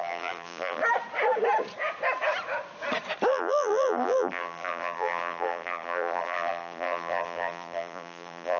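Dogs calling out during rough play: a string of short, high calls, then a loud wavering call that rises and falls several times for about a second, about three seconds in.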